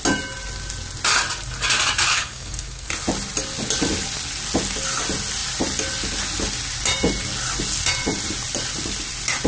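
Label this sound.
frying pan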